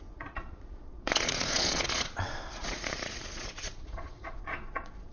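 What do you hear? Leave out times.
A deck of tarot cards being shuffled by hand.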